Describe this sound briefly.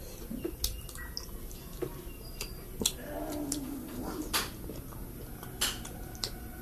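Close-up chewing and mouth sounds of someone eating rice and curry, with scattered sharp clicks and smacks.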